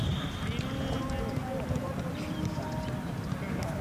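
Footballs being kicked on a grass training pitch: a few irregular dull thumps of boot on ball, most of them in the first second, with indistinct players' voices in the background.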